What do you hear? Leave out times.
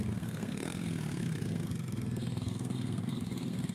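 Small motorcycle and scooter engines running steadily together in a group ride, heard from the seat of one of the scooters.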